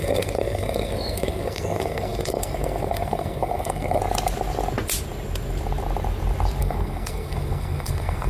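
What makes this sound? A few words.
water pouring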